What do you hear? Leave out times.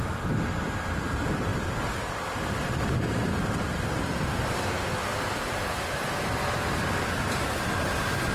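Self-propelled boom sprayer's engine running as the machine drives across the field, a steady mechanical drone that grows gradually louder as it comes closer.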